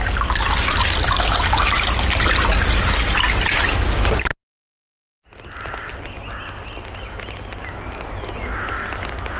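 Bathwater splashing and trickling as someone moves in a bath, with many small irregular splashes and drips. It cuts off abruptly about four seconds in, and after a second of silence only a faint, quiet background remains.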